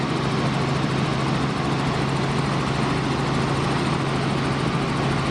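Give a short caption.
Helicopter engine and rotor drone heard from inside the cabin: a loud, steady, unchanging drone with a strong low hum.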